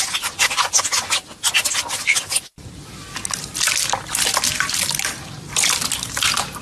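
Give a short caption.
Hands pressing and kneading slime, making runs of sticky clicks, crackles and pops.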